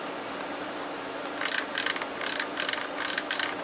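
Channel selector knob being fitted onto the top of a Motorola MTS2000 handheld radio: a quick run of faint plastic clicks and scrapes, starting about one and a half seconds in and lasting about two seconds.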